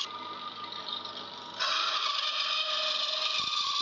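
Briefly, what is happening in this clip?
Motor-driven hole saw cutting into a wooden blank: a loud, steady scraping screech of the teeth in the wood.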